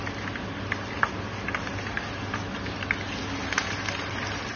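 Hot oil in a deep frying pan sizzling, with many small scattered crackles and pops. Near the end a chicken malai kebab goes into the oil to deep-fry.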